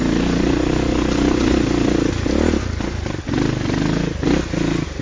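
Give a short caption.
Crossfire 250 dirt bike engine running as the bike is ridden along a rough dirt trail, the engine note rising and falling as the throttle is opened and eased, with brief dips now and then.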